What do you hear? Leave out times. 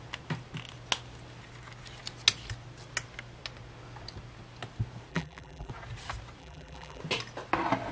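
Scattered light clicks and taps from handling craft tools and paper: a felt-tip marker at work and a slimline card being lifted out of a hinged stamping platform. A faint steady hum runs underneath.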